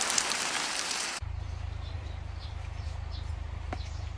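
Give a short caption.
Rain pattering, a dense crackle of drops.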